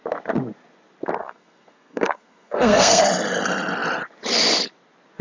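A loud, spluttering, fart-like blurt lasting about a second and a half, then a short sharp puff of breath: laughter bursting out through lips and a hand clamped over the mouth.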